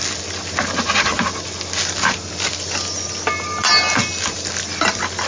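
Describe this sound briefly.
Knife slicing raw meat on a plastic cutting board: irregular knocks of the blade on the board and handling of the slices as they are moved into a stainless steel mixing bowl, over a faint steady low hum.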